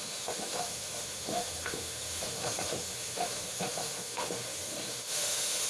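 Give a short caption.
Spatula stirring curd into an onion-tomato masala frying in an aluminium pressure cooker: scattered clicks and scrapes of the spatula against the pot over a steady sizzle.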